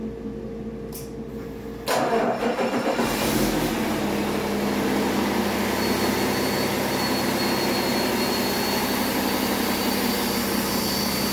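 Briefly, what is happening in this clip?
2018 Cummins X15 inline-six diesel engine running on a test stand, first at a steady idle.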